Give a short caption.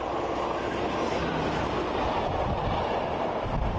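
British Rail Class 37 diesel locomotive, with its English Electric V12 engine, running past with wheel and rail noise.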